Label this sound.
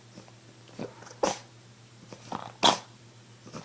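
dog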